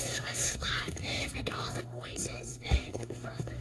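A person whispering close to the microphone in short breathy phrases.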